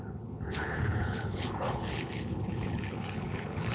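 Masking tape being peeled slowly off the edge of damp watercolour paper: a scratchy peeling noise that starts under a second in and keeps going.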